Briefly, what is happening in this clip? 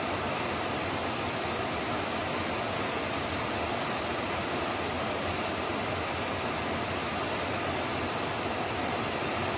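Rain falling steadily, a dense, even hiss of drops that does not change.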